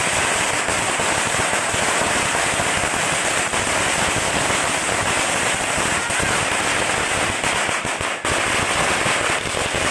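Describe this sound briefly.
A 4000-cracker firecracker string (mercun long) going off in one dense, rapid, unbroken run of sharp bangs.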